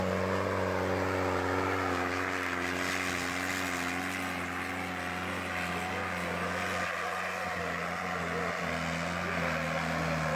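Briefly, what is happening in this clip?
New Holland 3630 tractor's three-cylinder diesel engine running flat out under heavy load as it drags a disc harrow through the soil, a loud, steady drone that holds nearly one pitch.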